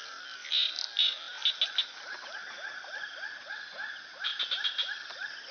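Frogs calling: a fast, even run of short rising croaks, about four a second, over a steady high-pitched whine. A few short, sharp, louder sounds come between about a half and two seconds in.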